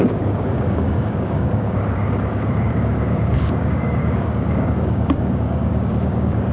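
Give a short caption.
Car engine idling steadily, heard from inside the cabin of a stopped car as a constant low hum.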